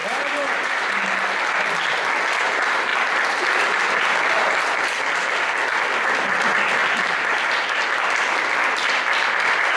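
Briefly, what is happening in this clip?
Audience applauding steadily after a solo viola performance, with a few voices heard among the clapping.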